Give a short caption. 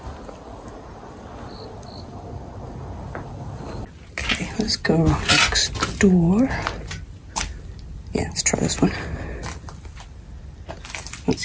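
Footsteps crunching and scraping over rubble, broken plaster and glass littering the floor.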